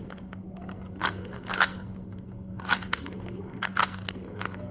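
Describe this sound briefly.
Plastic Rubik's speed cube clacking as its layers are turned quickly by hand: irregular clusters of sharp clicks.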